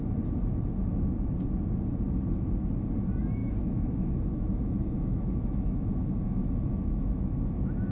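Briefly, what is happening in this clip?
Airbus A330-300 cabin noise during descent on approach: the steady low rumble of airflow and the turbofan engines heard from a window seat over the wing, with a faint steady whine above it.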